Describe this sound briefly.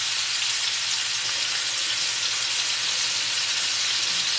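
Thinly sliced pork loin, just added to hot oil in a wok, sizzling with a steady frying hiss.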